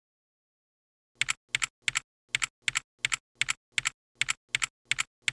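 Computer keyboard keystrokes typing out a command. About thirteen evenly spaced keystrokes, roughly three a second, each a quick double click, starting about a second in.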